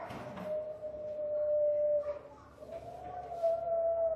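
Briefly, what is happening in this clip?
A man's voice making two long, drawn-out 'oooo' sounds through pursed lips, each held on one steady pitch.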